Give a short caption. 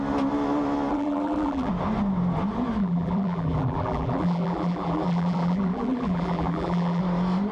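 Alfa Romeo MiTo RX Super 1600 rallycross car's naturally aspirated four-cylinder engine, heard from inside the cockpit at racing speed.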